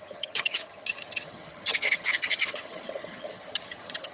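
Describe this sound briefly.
A metal clip scraped hard down a ferrocerium fire-starter rod to throw sparks onto tissue: quick rasping strokes in clusters, with short pauses between tries.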